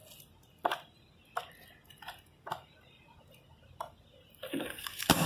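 Pages of a large hardback cookbook being turned: a few sharp paper clicks spaced about a second apart, then a longer rustle of paper with one louder knock near the end.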